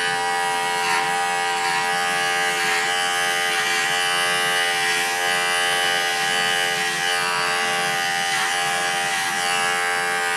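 Cordless electric clippers running with a steady buzz as they cut through an angora rabbit's wool.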